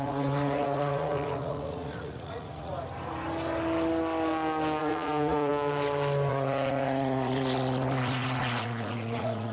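Extra 300 aerobatic plane's propeller and six-cylinder Lycoming engine running at display power overhead. Its pitch rises about two and a half to three and a half seconds in, then slides steadily down through the second half as the plane manoeuvres.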